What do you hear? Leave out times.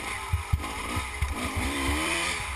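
Dirt bike engine revving up and falling back over and over as the bike climbs a rough, rocky trail, heard from a camera on the bike, with heavy low rumble and many short knocks from the bumpy ground.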